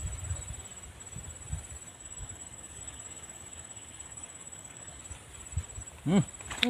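An insect trilling steadily: a high-pitched, fast-pulsing buzz that carries on with one short break. Near the end a few short vocal sounds break in.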